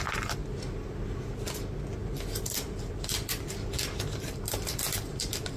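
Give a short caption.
Clear plastic sleeve pages of a folder being flipped and handled, with paper cut-outs shifting inside them: an irregular string of short crinkly clicks and rustles.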